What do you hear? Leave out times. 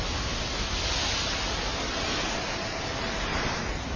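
A huge ocean wave breaking, a steady rush of whitewater with wind buffeting the microphone, swelling louder a few times.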